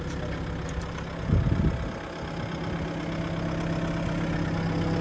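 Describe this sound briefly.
Volvo ECR88D compact excavator's diesel engine idling steadily.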